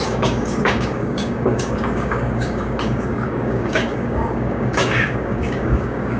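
Eating sounds: a scattering of short clicks and smacks from chewing and from chopsticks and a metal spoon tapping against bowls, the sharpest about half a second in and again about four and a half seconds in.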